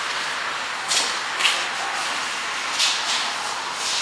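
A rag wiping a raw plastic bumper cover down with rubbing alcohol before painting: a few faint swishes, about a second in, at a second and a half and near three seconds, over a steady quiet hiss.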